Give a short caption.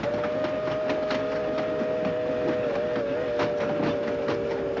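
Train running on jointed track, its wheels clicking over the rail joints, heard from the caboose.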